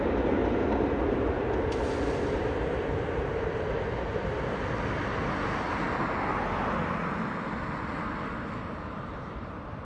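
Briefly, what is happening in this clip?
Class 37 diesel locomotive's English Electric V12 engine working as it runs past with a saloon coach, heard from a distance.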